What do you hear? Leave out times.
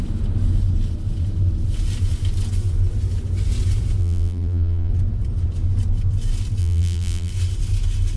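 A car being driven: a steady, low rumble of engine and road noise.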